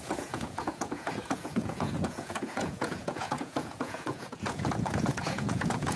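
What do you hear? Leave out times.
Footsteps on wooden deck boards and stairs: shoes knocking and tapping on the boards in a quick, uneven run of steps.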